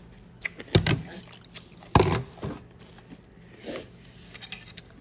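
A few sudden knocks and handling noises from things being moved about on a tabletop, the loudest just over two seconds in, with faint ticks between.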